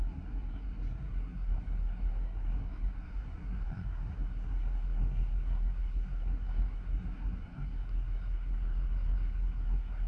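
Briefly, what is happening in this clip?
Steady low rumble of boat engines on the water, heavily mixed with wind buffeting the microphone, its loudness rising and falling.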